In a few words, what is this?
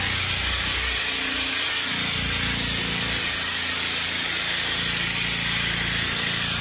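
hydraulic pump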